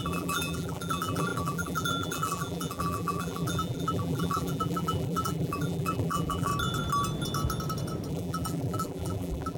Goats grazing in the meadows. Sometimes they are afraid and move in herds.
sound Device Mix Pre6II + Cinela Albert TRI DPA4022.
6 April 2021, 16:03